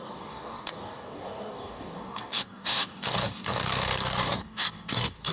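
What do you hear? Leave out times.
Light scattered clicks and clinks of hand tools working a PEX crimp fitting.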